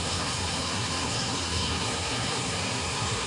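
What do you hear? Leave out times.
Turkish centrifugal (squirrel-cage) blower fan running at full speed: a steady rush of air with a faint even whine, drawing air hard through its intake.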